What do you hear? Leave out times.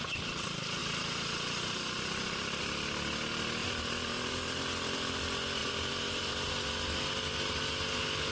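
Briggs & Stratton LO206 single-cylinder four-stroke kart engine running at racing speed, heard onboard the kart; its pitch drops as it slows for corners and climbs again on the straights, several times over.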